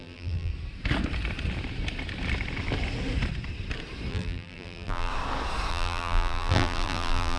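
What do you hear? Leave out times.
Mountain bike ridden fast on a wet, muddy forest trail: tyres rolling over the dirt and wind rushing over the camera microphone, with knocks and rattles from the bike over bumps and landings.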